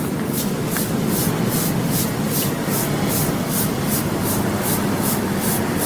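Bristle brush scrubbing back and forth over painted brick, working graffiti remover into the paint: a regular train of short scratchy swishes, about two and a half strokes a second, over a steady low hum.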